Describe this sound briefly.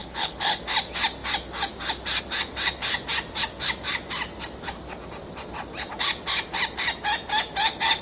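Green woodpecker nestlings begging from the nest hole while an adult feeds them.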